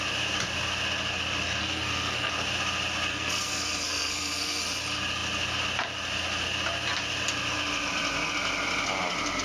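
A 10-inch table saw runs with a steady motor whine and hum while a small piece of wood is pushed through the blade along the fence, cutting a shallow groove that does not go all the way through. A sharp knock comes about five and a half seconds in, and the whine falls slightly in pitch near the end.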